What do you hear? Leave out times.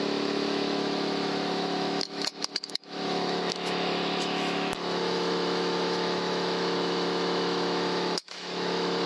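A steady mechanical hum made of several held tones, like a machine or engine running. Several times it drops out abruptly with sharp clicks and comes back at a slightly different pitch.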